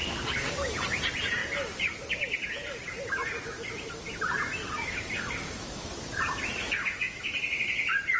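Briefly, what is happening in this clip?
Birds chirping continuously in the background, a dense run of short, high chirps with no single call standing out.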